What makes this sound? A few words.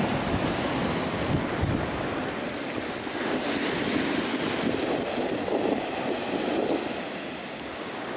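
ocean waves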